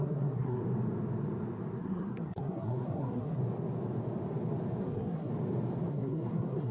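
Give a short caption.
Steady road and engine noise inside the cabin of a 2014 Volkswagen Jetta SE with a 1.8-litre turbo engine cruising at highway speed.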